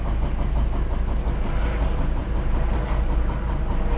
riverside Spree, helicopter and heavy deconstruction work is going on opposite at the cement factory, on a late autumn day
(Sony PCM D50, AOM5024)